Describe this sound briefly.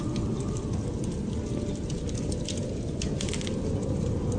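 Added ambience of wind and a crackling fireplace.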